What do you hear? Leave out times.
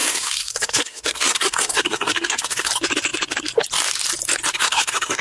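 Close-miked eating sounds: a person chewing with wet, smacking mouth clicks, continuous and dense, cutting out briefly a few times.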